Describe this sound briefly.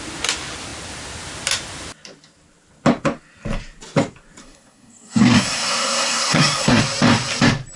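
A few wooden knocks as a bracket is held up to a plywood module frame.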